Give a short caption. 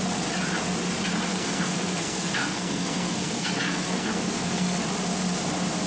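Spiced onion masala sizzling and frying in oil in a large aluminium pot. A long metal spatula stirs and scrapes against the pot now and then, over a steady roar and hum from the gas burner beneath.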